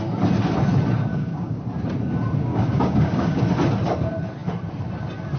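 Blackpool Balloon double-deck tram running along the track, heard from the driver's cab: a steady rumble and motor hum, with several sharp knocks from the wheels on the rails.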